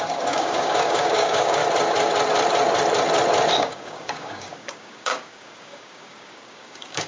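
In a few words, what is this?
sewing machine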